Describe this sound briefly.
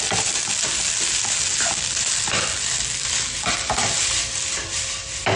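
Wooden spatula scraping and knocking against a wok as garlic and egg fried rice is stir-fried, with a light sizzle underneath. The knocks come irregularly.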